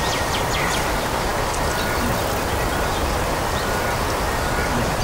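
Steady outdoor background ambience with a few faint, short bird chirps in the first two seconds.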